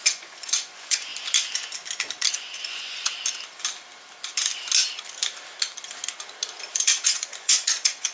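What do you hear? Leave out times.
Butterfly knife being flipped and spun by hand: rapid, irregular metallic clicks and clacks as its handles swing open and shut, in quick flurries with a few short pauses.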